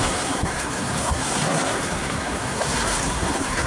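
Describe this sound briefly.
Small river waves lapping against a concrete boat ramp, with light wind on the microphone.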